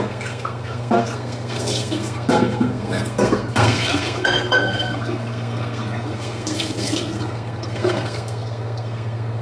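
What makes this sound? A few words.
kitchen sink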